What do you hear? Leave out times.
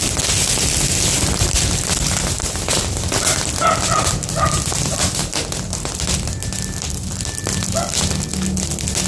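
A pile of dry garden debris burning in the open, crackling and popping steadily.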